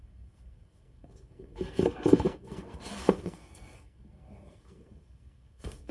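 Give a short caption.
Handling noise from a box set's cardboard outer box.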